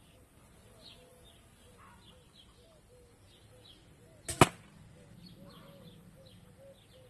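An arrow from an 85-pound recurve striking a dense target of tightly woven carpet layers sandwiched with high-density foam: one sharp hit about four and a half seconds in, just after a faint lead-in.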